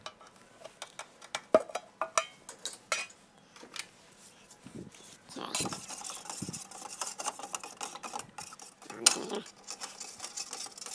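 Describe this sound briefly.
A metal paint can being opened, with a few clicks and taps.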